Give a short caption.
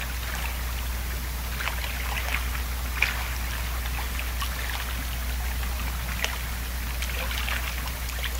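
Sea waves washing on a rocky coast: a steady low rumble under a fizzing hiss of water full of small ticks, swelling a little now and then.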